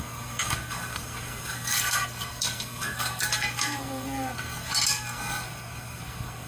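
Metal tongs clinking and scraping against a cast-iron grill pan and the oven rack as sweet potato slices are turned, in a scatter of sharp clinks, over a steady low hum.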